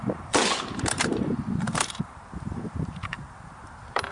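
A single shot from a Swedish M96 Mauser rifle in 6.5x55mm about half a second in, followed by a few fainter sharp cracks over the next second and a half. Near the end come quick metallic clicks as the bolt is lifted and drawn back.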